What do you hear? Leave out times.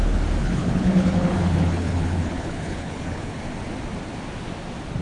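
Ocean surf washing in and breaking, a steady rushing noise.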